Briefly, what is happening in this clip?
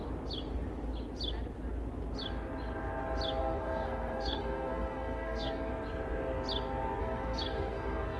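Horn of an approaching Amtrak GE P42 Genesis diesel locomotive, sounding in long blasts.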